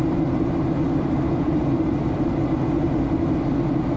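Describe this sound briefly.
Steady airliner cabin noise on descent: a low, unchanging drone of the jet engines and air rushing past the fuselage.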